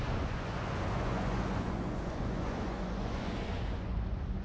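Charger bass boat's outboard motor running at speed, with wind buffeting the microphone and water rushing past the hull.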